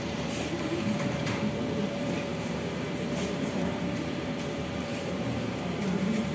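Steady room noise with a faint steady hum and a few soft clicks.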